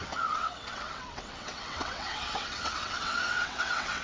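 Electric 1/10-scale 4WD RC buggies, with 13.5-turn brushless motors, running on the track: a high, wavering motor and gear whine over a steady hiss, with a couple of sharp knocks.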